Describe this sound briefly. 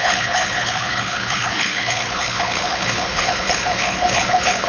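Electric refrigeration vacuum pump running steadily with a hum and a fast, even pulsing, pulling a vacuum on a Carrier air-conditioning system after a king-valve leak.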